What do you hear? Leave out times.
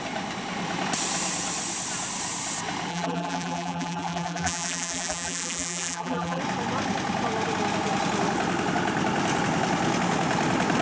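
Passengers' voices over the steady running noise of a miniature railway train carrying riders.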